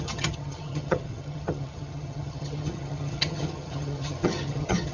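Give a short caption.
A whole olive flounder slapping wetly onto a plastic cutting board as it is flipped over.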